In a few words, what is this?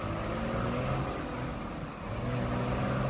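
truck engine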